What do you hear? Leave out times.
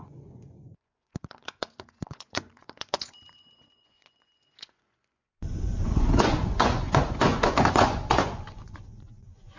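Objects crushed under a slowly rolling car tyre: a run of sharp cracks and crunches.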